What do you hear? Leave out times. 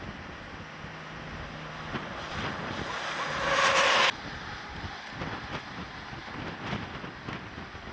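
Wind buffeting the camera microphone with a steady rushing noise.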